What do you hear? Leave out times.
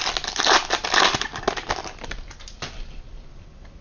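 Foil trading-card pack wrappers crinkling as packs and cards are handled.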